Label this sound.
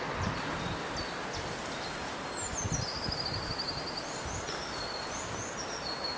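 wind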